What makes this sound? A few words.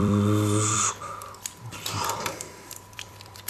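human voice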